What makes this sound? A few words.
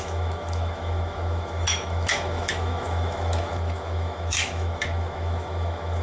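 spoon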